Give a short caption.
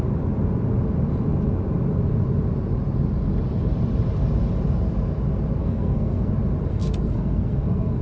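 A car being driven: a steady low rumble of engine and road noise.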